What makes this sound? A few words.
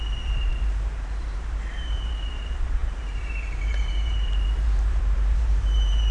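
bird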